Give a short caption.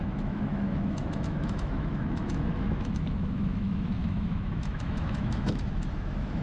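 Steady low rumble of road vehicle noise.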